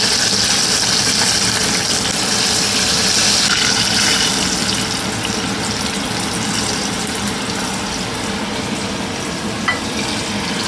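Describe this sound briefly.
Breaded chicken drumsticks deep-frying in a pot of hot oil: a steady sizzling hiss that eases slightly as it goes on.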